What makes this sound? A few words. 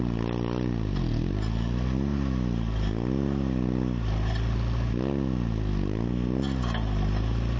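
buggy engine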